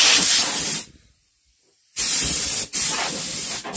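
Compressed-air blow gun hissing as it blasts dust and cobwebs off an engine's finned cylinder head. The air cuts off about a second in and comes back a second later, with two short breaks near the end.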